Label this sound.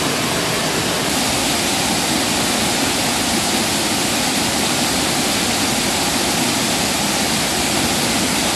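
flowing water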